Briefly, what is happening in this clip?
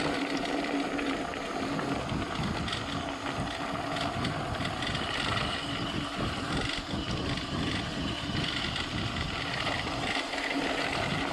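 Wind buffeting the microphone while moving, over a steady rumbling noise, with a low hum that fades in and out.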